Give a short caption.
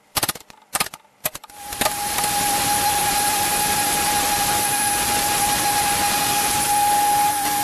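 A few scattered sharp knocks as bark is worked off a walnut slab with hand tools.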